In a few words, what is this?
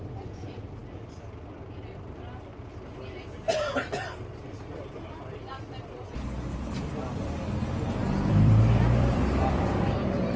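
bus engine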